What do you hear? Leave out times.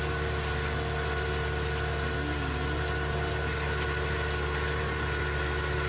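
Tractor engine running steadily under load while pulling a mouldboard plough through the soil, heard from inside the cab as a constant low drone.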